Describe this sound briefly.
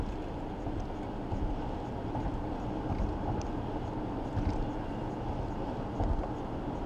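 Steady tyre and engine rumble heard inside a car's cabin while it drives along a highway.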